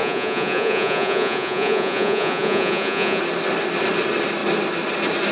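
Cabin noise of a Škoda 15Tr electric trolleybus under way: the traction drive and tyres running steadily, with a faint wavering tone underneath.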